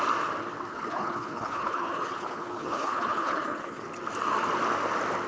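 Small lake waves lapping and washing onto a sandy shore, swelling and fading every couple of seconds.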